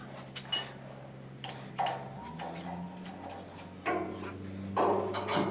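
Scattered metallic clinks and taps of tools and bolts being worked on a machine bed, one with a short ringing ping about half a second in and the loudest near the end. A low steady hum runs underneath and shifts in pitch about halfway through.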